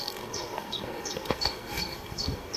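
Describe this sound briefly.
A small bird calling faintly.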